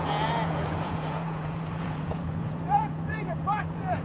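Motorboat engine running at a steady speed with a constant low hum, over the rushing wash of its wake water.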